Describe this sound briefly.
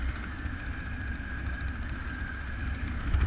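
Wind rushing over a helmet-mounted camera's microphone during a parachute descent under an open canopy: a steady low rumble, with a faint high whistle that comes and goes.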